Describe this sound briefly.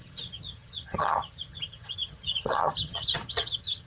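Newly hatched chicks peeping nonstop, a quick run of short, high peeps, with the broody mother hen giving a few low clucks.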